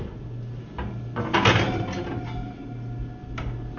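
Oven door of an electric range opened and the metal oven rack and springform pan handled: a click at the start, a metal clatter a little under two seconds in, which is the loudest sound, and another knock near the end.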